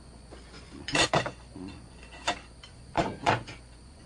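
Cutlery clinking and knocking against plates at a table, a few sharp clinks at irregular moments.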